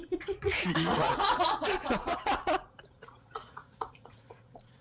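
A man laughing in short bursts and muttering a curse. About three seconds in it gives way to a quieter stretch of scattered light clicks from computer keys or a mouse.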